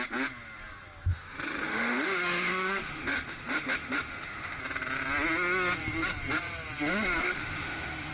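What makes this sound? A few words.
dirt bike engine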